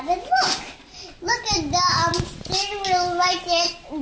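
A three-year-old boy's voice making drawn-out, wavering sounds with no clear words, with a brief low rumble and clicks about halfway through.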